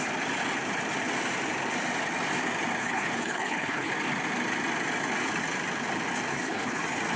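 Semi-truck diesel engine running steadily at low revs as the tractor slowly backs a box trailer.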